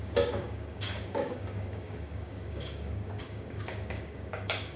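Wooden spatulas knocking and scraping against a metal cooking pot as stir-fried bean sprouts and vegetables are tossed and mixed: about eight separate knocks, over a steady low hum.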